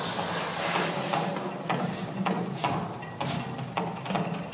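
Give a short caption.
Gas-fired flame effects of an outdoor fire show.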